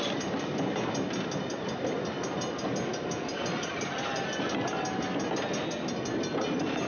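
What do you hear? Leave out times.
Railroad passenger coaches and a caboose rolling past on wet track, wheels clicking over rail joints.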